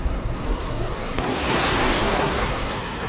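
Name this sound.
ocean waves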